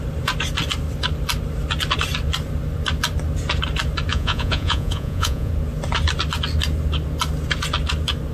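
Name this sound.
calculator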